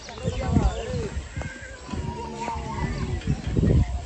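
Several people talking indistinctly, with a couple of faint clicks in the middle.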